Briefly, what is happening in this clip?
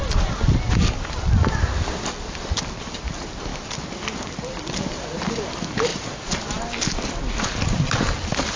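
Footsteps crunching along a packed sandy path as someone walks, with the chatter of other visitors in the background.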